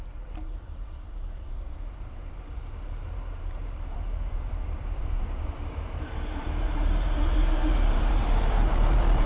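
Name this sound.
diesel train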